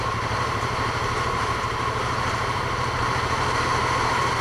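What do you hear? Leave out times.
Steady engine noise of a running vehicle: a constant low hum under a steady higher drone.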